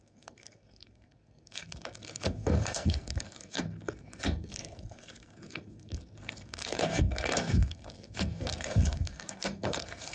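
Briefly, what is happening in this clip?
Glossy slime mixed with clay being kneaded, stretched and pressed by hand, giving irregular sticky clicks and pops as air pockets burst.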